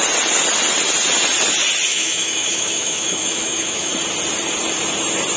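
Large intercity coach bus running close by: a steady rushing engine and air-conditioning noise with a faint steady hum.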